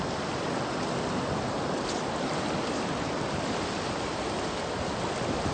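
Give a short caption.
Steady rushing water noise, like surf.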